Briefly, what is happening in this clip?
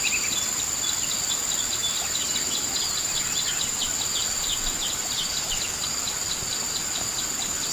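Steady, high-pitched drone of insects such as crickets or cicadas.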